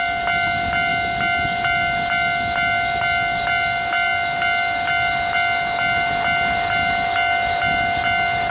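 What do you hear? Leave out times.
Keisei 3500-series commuter electric train running past close by, its wheels rumbling over the rails, with a level-crossing alarm ringing in steady, even pulses.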